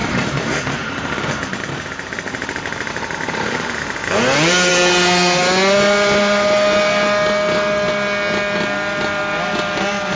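Drag-racing scooter built on a Gilera Runner 125 engine revving unevenly on the start line, then launching about four seconds in: the pitch rises sharply and then holds one steady high note at full throttle as it runs down the strip.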